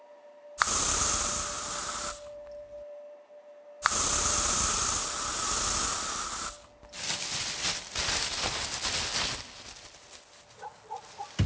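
Pump sprayer hissing as it sprays, in two long bursts and then a stretch of shorter broken spurts. A few sharp knocks come near the end.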